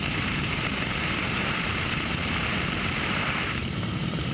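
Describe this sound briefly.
F/A-18 Hornet cockpit noise in flight: a steady hum of engine and airflow with one constant tone.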